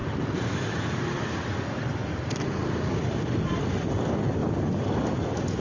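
Street traffic noise: motor vehicles passing close by in a steady rumble.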